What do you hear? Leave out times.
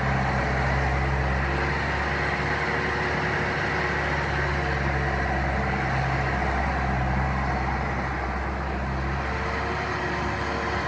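Bobcat 873 skid-steer loader's diesel engine running at a low steady speed.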